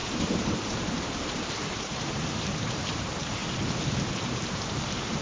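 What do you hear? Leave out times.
Steady rain falling.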